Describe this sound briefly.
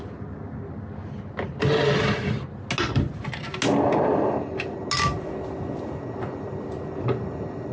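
Metal clicks and clatter of a frying pan being set on a portable gas stove and a raw sausage being moved into it.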